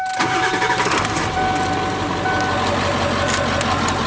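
Ford OBS pickup's 7.3 Power Stroke turbo-diesel V8 starting about half a second in and then settling into an idle, with a steady high tone running over it.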